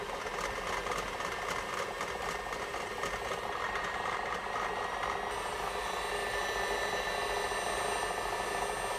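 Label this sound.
electric mixer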